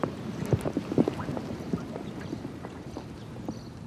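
Rain falling on wet pavement and puddles: many irregular drip and splash ticks over a steady hiss, thickest at the start and thinning out toward the end.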